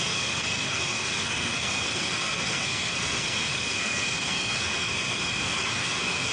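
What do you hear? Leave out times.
English Electric Lightning's Rolls-Royce Avon turbojets running on the ground at idle.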